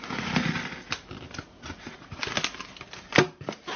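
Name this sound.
packaging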